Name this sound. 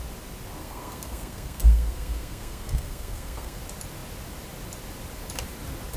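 computer mouse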